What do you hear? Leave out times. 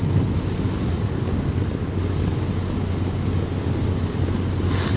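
Motorcycle engine running steadily at cruising speed, with wind rushing over the helmet-mounted microphone.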